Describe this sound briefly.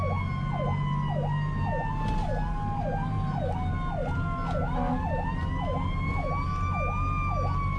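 Fire engine siren sounding while the engine is on a call.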